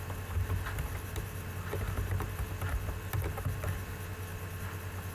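Computer keyboard keys being typed, a few scattered, irregular clicks, over a low steady hum.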